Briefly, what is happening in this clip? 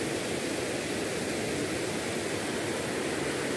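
Steady rush of a rain-swollen river pouring over rocks and a small cascade, a constant wash of water noise.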